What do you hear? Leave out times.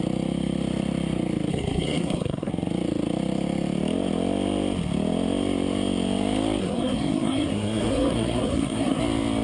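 Off-road dirt bike engine heard from on the bike itself, revving up and dropping back again and again as the rider accelerates, shifts and eases off over rough trail.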